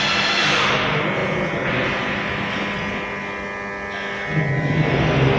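A steady electrical hum over a wash of noise, dipping slightly in the middle and growing louder again about four and a half seconds in.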